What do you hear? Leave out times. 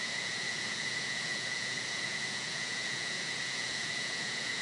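F-15SG fighter's twin General Electric F110 jet engines running at idle: a steady high-pitched turbine whine over a loud rushing hiss, unchanging throughout.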